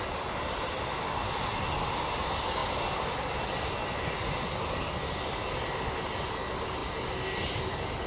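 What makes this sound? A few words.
jet airliner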